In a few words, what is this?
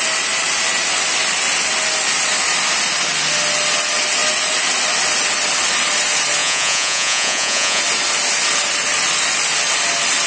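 angle grinder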